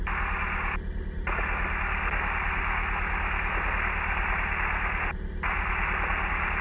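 Hiss from an aircraft radio and headset feed, cutting in and out several times as the channel opens and closes with no one speaking, over a low steady hum.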